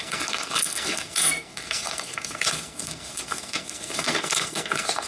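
Packaging being handled: plastic and paper crinkling and rustling, with scattered light clicks and one sharper knock about a second in.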